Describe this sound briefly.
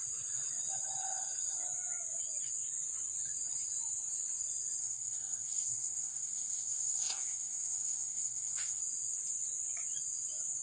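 Steady, high-pitched drone of insects.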